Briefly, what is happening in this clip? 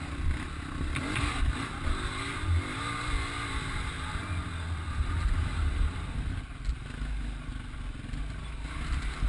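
Dirt bike engine running while the bike rides a rough forest trail, heard from on board, with frequent sharp knocks and rattles from the bumps.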